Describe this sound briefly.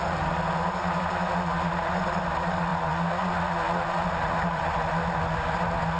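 Blade 350QX quadcopter's electric motors and propellers buzzing steadily in flight, heard close up from its onboard camera, the pitch wavering slightly as the motors adjust.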